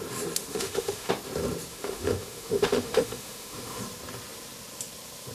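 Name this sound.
sewing machine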